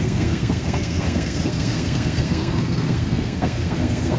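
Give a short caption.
Passenger coaches of an intercity express train running past at speed on the adjacent track: a loud, steady rumble with wheels clattering over the rail joints.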